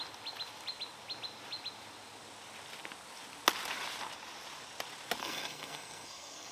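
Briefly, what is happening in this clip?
Plant stems snapping and leaves rustling as a garden crop is picked by hand, a dozen or so sharp snaps spread out.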